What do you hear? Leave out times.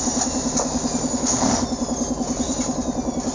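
Electric hand drill running, its 7 mm bit boring into a Honda TMX 155's aluminium crankcase at a cylinder-head stud hole.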